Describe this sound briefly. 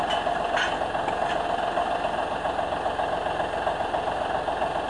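John Deere 5065E tractor's three-cylinder diesel idling steadily while it holds the mower up on the three-point hitch. A few light clicks.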